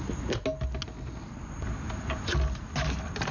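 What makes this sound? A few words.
pliers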